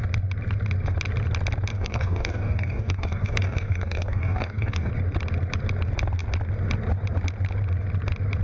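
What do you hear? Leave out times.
Mountain bike rolling fast over a dry dirt singletrack, heard from a GoPro on the bike. There is a steady low rumble throughout, with constant rapid clatter and ticking from the bike and tyres over the rough ground.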